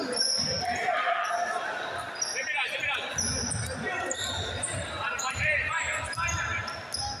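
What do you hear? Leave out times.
Basketball being dribbled on a wooden gym floor.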